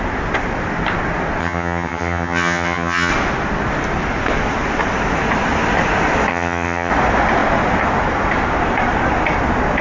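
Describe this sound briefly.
Busy city street at night: a steady wash of traffic.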